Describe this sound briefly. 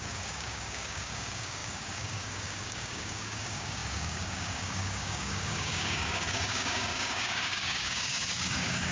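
Steady rain falling on the street, lawn and porch roof.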